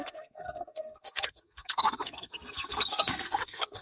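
Irregular clicks and crackles of movement through dry undergrowth, thickening into denser rustling about two seconds in.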